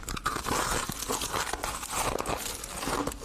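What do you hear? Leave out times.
Biting and chewing a block of refrozen freezer frost.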